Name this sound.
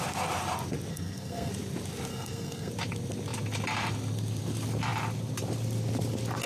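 handling noise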